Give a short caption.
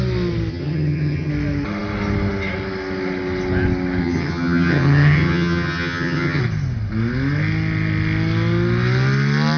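A high-powered light airplane's piston engine and propeller running on the ground, its pitch rising and falling in slow sweeps as the throttle is worked.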